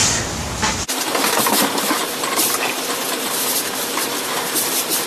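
Hands pressing and rubbing butter into a flour mixture on a wooden board: a faint run of soft pats and rubbing as the butter is worked in.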